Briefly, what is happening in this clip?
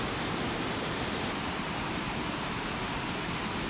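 Steady rushing outdoor noise with no distinct events.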